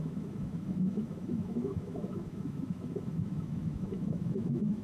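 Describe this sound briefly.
Muffled underwater rumbling and gurgling of water and air bubbles, heard through the camera's underwater housing.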